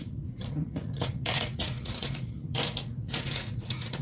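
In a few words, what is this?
plastic bricks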